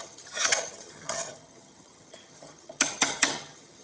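Metal spoon scraping thick roux out of a skillet, a few short scrapes and clinks on the pan. The sharpest strokes come about three seconds in, after a quieter stretch.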